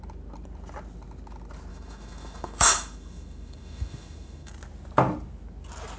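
Wire cutters snipping through a model aircraft's wire push rod: one sharp, loud snap about two and a half seconds in. A second, lighter click follows about two seconds later.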